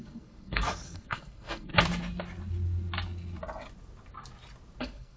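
Scattered knocks and scratchy clicks of a chicken's feet stepping down a wooden ramp, with one loud knock about one and a half seconds in. A low hum follows for about a second.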